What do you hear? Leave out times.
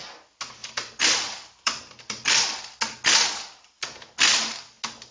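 Pneumatic tool backing out the front pump bolts of a VW 09A automatic transmission, in about eight short whirring bursts, one bolt after another.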